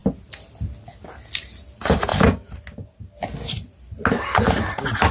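Cardboard phone box and its white card insert being handled, with a plastic charger being set into the box: irregular taps, clicks and rustles, busiest about two seconds in and again around four to five seconds in.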